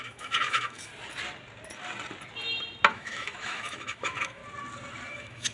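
Metal spatula scraping along a flat tawa as it slides under an omelette to lift it, with a few sharp metal clinks scattered through.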